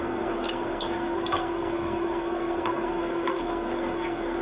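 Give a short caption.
Shallow bathwater stirred by a baby Chacoan tegu paddling in a tub: scattered small drips, splashes and ticks, over a steady low hum.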